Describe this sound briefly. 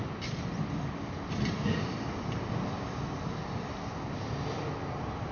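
Amtrak Superliner passenger cars rolling past on the main line: a steady rumble of wheels on rail.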